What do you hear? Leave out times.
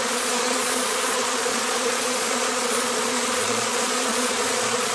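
Honeybees buzzing steadily at a sugar-syrup feeder, a continuous even hum of many wings.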